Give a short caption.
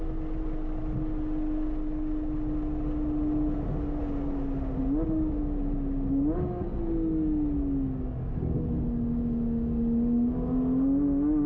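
Porsche 911 GT3 (991.1) naturally aspirated flat-six with an aftermarket exhaust, running hard on track.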